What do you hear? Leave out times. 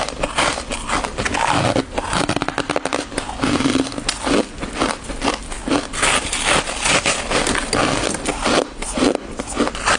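Close-miked biting and chewing of chunks of freezer frost.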